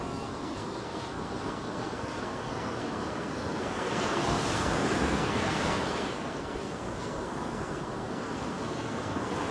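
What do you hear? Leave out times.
Ocean surf washing onto the beach at high tide, a steady rush that swells louder several times as waves break.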